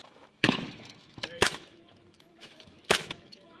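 Three sharp single gunshots, roughly a second or more apart, with a few fainter cracks between them.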